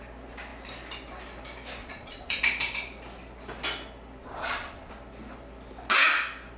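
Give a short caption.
Young Shamrock macaw chick giving a handful of short, harsh calls while being hand-fed.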